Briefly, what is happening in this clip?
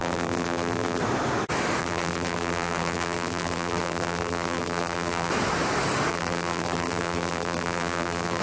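Steady rushing of a river.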